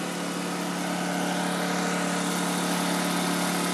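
Honda EU2000i inverter generator's small single-cylinder four-stroke engine running steadily under load, getting a little louder about a second in. It is burning the last of the gasoline in its carburetor bowl with the fuel valve shut, shortly before it starves and stops.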